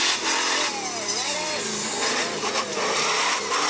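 Off-road competition car's engine revving up and down as it drives a dirt course.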